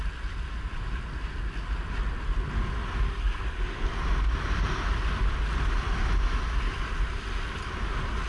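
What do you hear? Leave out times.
Wind buffeting the microphone of a rig-mounted camera on a windsurfer under way, a heavy low rumble, over the steady hiss of water rushing past the board.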